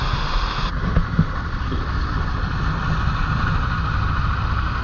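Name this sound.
motorboat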